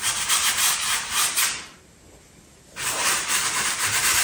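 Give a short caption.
Wide flat bristle brush scrubbing oil paint across a stretched canvas: a steady scratchy rub of stroke after stroke.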